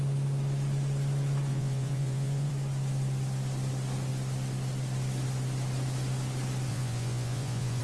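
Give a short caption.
Outboard motor of a coaching launch running steadily at cruising speed alongside a rowing eight.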